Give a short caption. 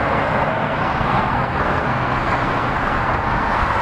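Airbus A321neo jet airliner on final approach with its landing gear down. Its engines make a loud, steady rushing sound as it flies past low to land.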